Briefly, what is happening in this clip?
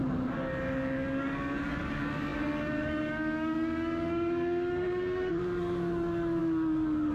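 Race car engine heard from inside the cockpit at racing speed.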